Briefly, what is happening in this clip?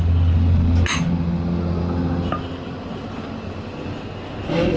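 Steel bevel-gear shafts being set down on a pile of other shafts: a few sharp metal clinks.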